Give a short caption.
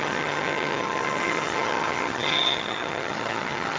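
Diesel locomotive engine running hard under acceleration as the train comes closer, a steady noise throughout.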